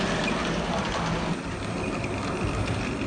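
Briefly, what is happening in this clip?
Model railway trains running: small electric locomotive motors whirring steadily, with wheels clicking over rail joints and points.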